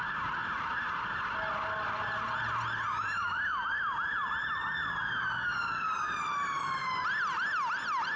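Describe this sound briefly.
Fire engine sirens on a fast yelp, several overlapping.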